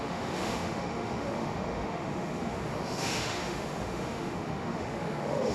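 Washington Metro 3000-series train standing at an underground platform, its running equipment making a steady loud rumble. A short hiss comes about two and a half seconds in. Near the end there is a brief high tone and a bump as the car doors close.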